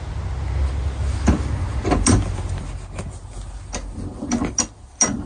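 Sharp metal clicks and clinks from a hand moving the sliding handle bar of a Central Machinery bench vise, the loudest about two seconds in and a quick cluster near the end, over a low rumble.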